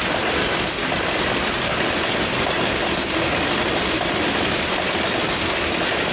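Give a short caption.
Loaded covered hopper cars of a sand train rolling past at speed: a steady rumble of steel wheels on rail, with the clickety-clack of wheels passing over rail joints.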